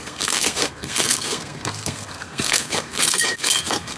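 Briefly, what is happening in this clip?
A pink-and-white inflated slime squished and kneaded by hand, giving irregular bursts of crinkly crackling and popping.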